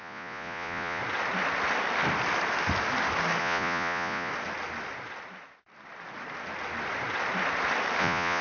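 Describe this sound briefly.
Concert-hall audience applauding.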